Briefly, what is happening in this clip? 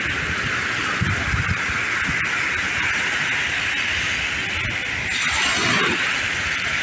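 Small ocean waves washing up over wet sand at the shoreline.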